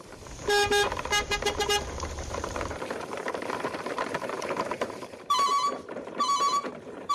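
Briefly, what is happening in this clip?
Vehicle horn honking. First comes a quick run of short low honks.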